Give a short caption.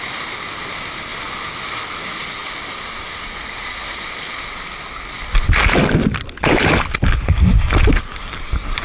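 Muffled, steady rush of seawater heard through an action camera's waterproof housing as a surfer paddles a surfboard through whitewater.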